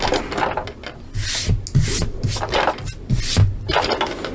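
Hands gripping and turning a large plastic toy spaceship, the Hasbro Mission Fleet Razor Crest: faint, irregular rubbing and swishing of hands on hollow plastic, with a few light clicks.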